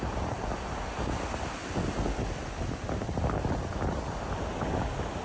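Heavy wind buffeting the microphone, with surf washing onto the beach underneath.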